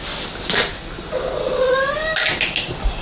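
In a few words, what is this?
cat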